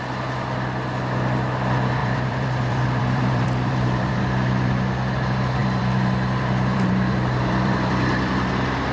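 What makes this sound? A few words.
truck engine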